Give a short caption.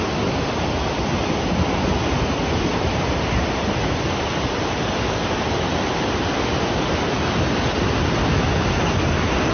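Steady rushing of a river pouring over a weir, an even wash of water noise.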